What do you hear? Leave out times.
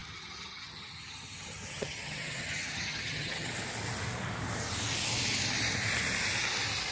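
A car passing on a wet, slushy road.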